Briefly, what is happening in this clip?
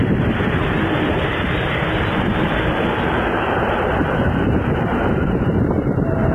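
Jet airliners landing. A Boeing 777's engines roar steadily as it touches down, and after a brief quieter dip a Boeing 747-400 freighter's engines come in.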